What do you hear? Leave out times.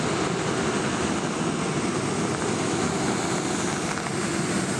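Modified pulling tractor's engines running wide open under full load as it drags the weight sled.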